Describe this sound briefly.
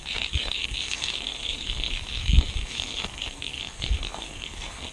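Frogs calling in a high, fast-pulsing chorus that slowly grows fainter, with a few low thumps of handling or movement.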